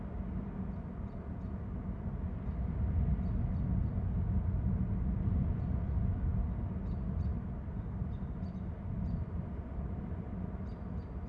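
Steady low rumble with faint, short high chirps now and then, and a quick rapid trill near the end.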